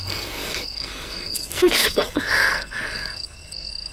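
Crickets chirping in a steady, evenly spaced rhythm, a little under two high chirps a second. A brief sharp sound cuts in about two seconds in.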